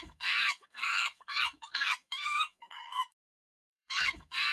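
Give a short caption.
Animal cries.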